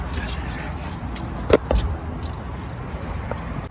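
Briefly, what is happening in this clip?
Skateboards and shoes knocking against a metal fence as skaters climb over it: several sharp knocks.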